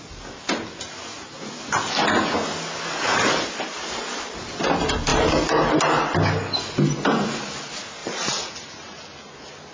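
A string of irregular knocks, clicks and scrapes, the loudest cluster a little past the middle.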